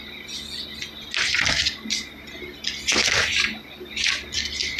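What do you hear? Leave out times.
Thin pages of a Bible dictionary being turned and flipped by hand.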